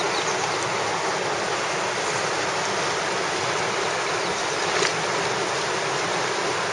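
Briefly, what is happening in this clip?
Steady rush of churning river rapids, an even hiss of fast whitewater around a kayak.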